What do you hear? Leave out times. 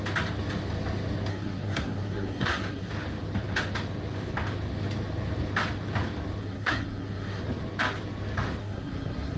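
Indesit IDC8T3 condenser tumble dryer running, a steady motor hum with irregular clicks and knocks of the load tumbling in the drum.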